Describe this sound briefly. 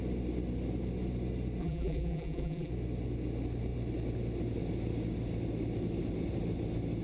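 Small single-engine propeller plane's piston engine and propeller droning steadily, heard inside the cockpit during the landing approach.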